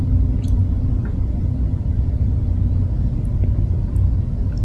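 Domestic cat purring close to the microphone: a steady low rumble.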